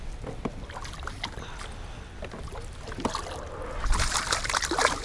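Scattered light clicks and knocks of tackle handling, then about four seconds in a burst of water splashing as a hooked flounder thrashes at the surface and a landing net is scooped through the water beside the kayak.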